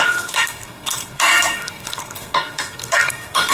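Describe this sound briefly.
A plastic ladle stirring sago balls and longans through coconut milk in a stainless steel pot.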